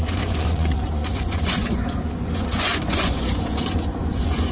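Scrapes and rustles of hands handling food and a cardboard fast-food box, with sharper crackles about one and a half and two and a half seconds in, over the steady low hum of a parked car running.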